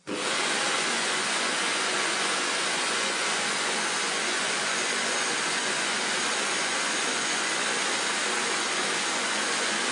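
Dreame Z10 Station's self-emptying dock running its automatic emptying cycle, sucking the dust out of the stick vacuum's bin. It is fairly loud and steady, switches on abruptly about half a second in, and has a faint high whine over it.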